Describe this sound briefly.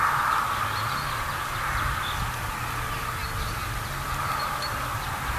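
Steady outdoor background noise, mostly a low rumble, with faint short high chirps now and then.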